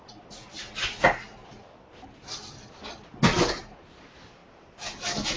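Kitchen knife cutting into a head of cabbage on a cutting board: about four separate crunching cuts, taking the cabbage apart and its core out.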